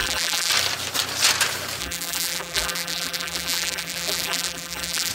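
Large sheets of pattern paper rustling and crinkling as they are lifted, flipped and slid into place, in several short bursts, the loudest near the start and about a second in.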